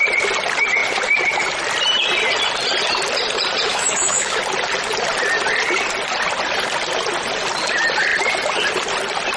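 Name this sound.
stream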